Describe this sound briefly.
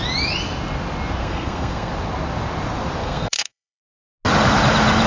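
City street noise with traffic on wet roads, in two short stretches.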